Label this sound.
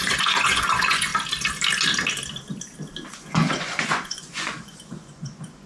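pouring water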